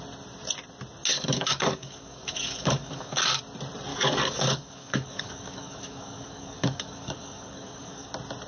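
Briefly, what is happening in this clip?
Irregular clicks, taps and rustles of paper strips and card discs being handled and pinned on a cardboard board, with a few louder clicks spread through and quieter stretches between.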